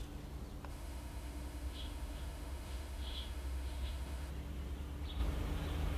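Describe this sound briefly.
A single shot from a Stoeger XM1 S4 Suppressor PCP air rifle.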